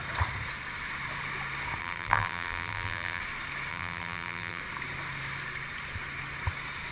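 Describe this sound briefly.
Kayak on open water: a steady wash of water and wind noise around the boat, with a handful of short, sharp knocks.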